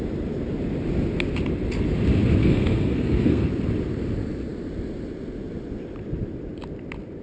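Strong wind buffeting the camera microphone: a low, gusty rumble that swells a couple of seconds in and eases off toward the end, with a few faint clicks.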